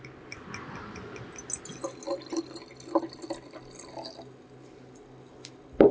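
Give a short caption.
Clicks and taps of a glass sake bottle being handled and uncapped.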